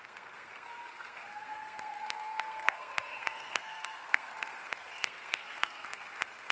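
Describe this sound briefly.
Large audience applauding.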